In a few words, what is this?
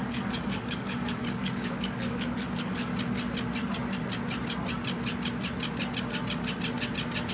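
robotic toy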